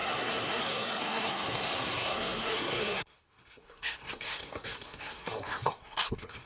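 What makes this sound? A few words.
dog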